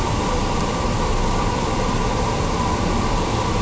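Steady low hum and hiss of background room tone, with no speech or other events.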